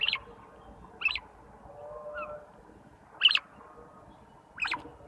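Rose-ringed parakeets giving four short, shrill calls spaced one to two seconds apart, over faint chirping of other birds.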